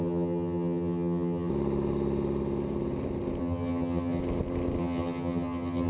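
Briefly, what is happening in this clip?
Honda CB1100's air-cooled inline-four engine running as the motorcycle is ridden along the road.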